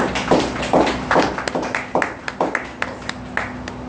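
A small audience clapping, the claps dense at first and then thinning out and dying away.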